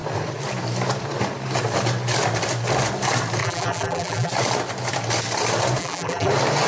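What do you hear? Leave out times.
LG Direct Drive front-loading washing machine tumbling wet laundry in its drum: a steady low motor hum with many small knocks and swishes of the clothes dropping.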